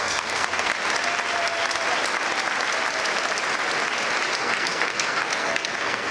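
Crowd applauding steadily, then dying away near the end.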